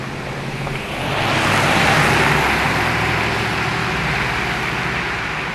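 Ram 2500 Power Wagon pickup with its 6.4-litre HEMI V8 driving past on a gravel road and away. The engine and the tyres on the gravel swell to a peak about one and a half seconds in, then fade slowly as the truck recedes.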